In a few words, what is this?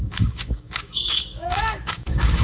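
fish handling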